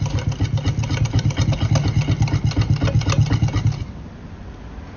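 Whisk beating eggs, sugar and oil in a bowl in a fast, even rhythm of strokes, stopping about three and a half seconds in. A single light knock follows near the end.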